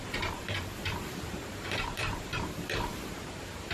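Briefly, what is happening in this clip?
Light, irregular clicks and taps, about a dozen of them, some in quick pairs, from small craft tools being handled.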